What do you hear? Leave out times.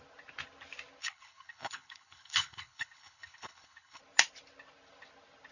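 Light, irregular clicks and taps from small hand tools and plastic drinking straws being handled and cut on a cutting mat, over a faint steady hum.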